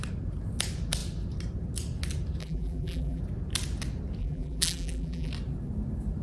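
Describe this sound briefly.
Communion wafers being snapped and broken by hand: a dozen or so crisp, sharp snaps, often in pairs.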